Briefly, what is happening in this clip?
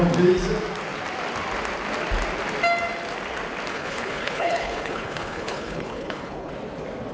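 Kickboxing bout in a large hall: voices of coaches and spectators shouting over one another.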